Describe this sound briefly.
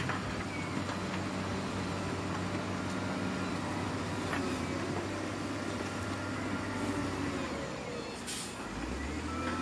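Diesel engines of a wheel loader and dump trucks running and revving up and down while working, with a few sharp clanks and hisses.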